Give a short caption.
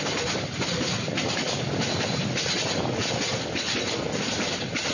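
A Myanmar passenger train heard from the window of one of its own coaches, running steadily with a continuous clatter of wheels over the rail joints.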